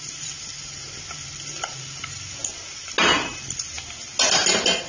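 Sliced onion sizzling faintly in a little hot oil in a non-stick pan. A single sharp knock comes about three seconds in, and near the end there is a quick run of clattering strokes as a spatula starts stirring in the pan.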